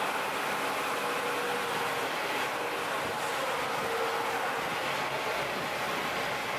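700 kW Ricardo diesel generator set running steadily, a loud, even engine noise that holds constant throughout.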